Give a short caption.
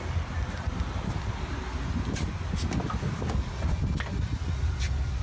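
Rear side door of a GMC Yukon Denali XL being unlatched and opened by hand: a few clicks.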